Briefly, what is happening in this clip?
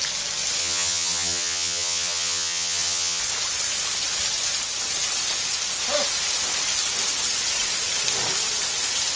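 Overhead sprinkler pipes spraying water onto a pen of water buffaloes and the wet concrete floor: a steady, even hiss of falling spray, with brief faint voices now and then.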